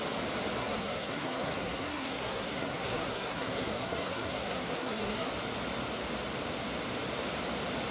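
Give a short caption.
Water pouring over a low dam spillway and rushing over rocks in a shallow river: a steady, even rush of water that does not change.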